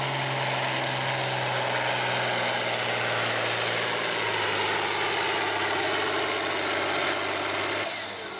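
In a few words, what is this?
tractor engine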